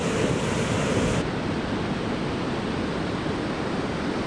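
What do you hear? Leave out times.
Heavy surf from a hurricane swell: a steady wash of breaking waves with wind buffeting the microphone.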